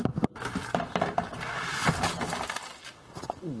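Small chopped pieces of scrap copper poured from a plastic bucket into a plastic tub: a rapid clatter and clinking of metal bits that dies down after about three seconds.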